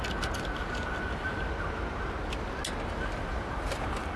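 Steady outdoor background rumble like distant traffic, with a few small light clicks; one sharper click comes about two and a half seconds in.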